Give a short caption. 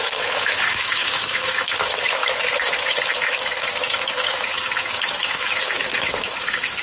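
Flour-coated chicken thigh pieces shallow-frying in oil in a pan.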